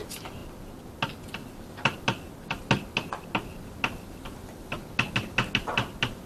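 Chalk writing on a blackboard: faint, irregular taps and clicks as the chalk strikes the board letter by letter, stopping a little before the end.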